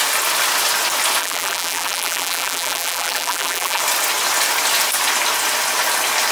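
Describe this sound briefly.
Brinjal gravy with freshly added tamarind water sizzling and bubbling in a nonstick wok: a steady crackling hiss.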